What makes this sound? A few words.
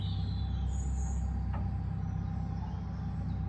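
bird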